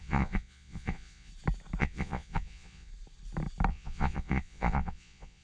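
Skis sliding and scraping over packed snow, an irregular run of short, sharp knocks and scrapes.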